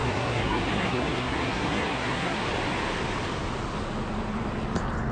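Steady rush of a shallow rocky creek running over rapids, mixed with traffic on a wet road; a low engine hum joins near the end as a car drives past.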